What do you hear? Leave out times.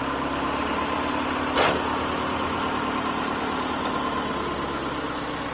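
Case 580 Super K backhoe loader's diesel engine running steadily, with a handful of sharp metal clanks from the loader spread through it.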